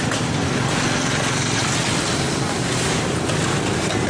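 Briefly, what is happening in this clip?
Steady engine hum under a constant rushing noise.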